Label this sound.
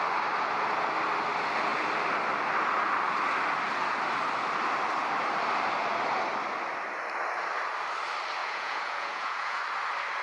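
traffic noise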